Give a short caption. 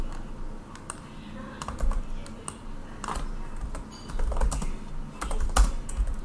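Typing on a computer keyboard: irregular key clicks in short runs, with soft low thumps from the keystrokes.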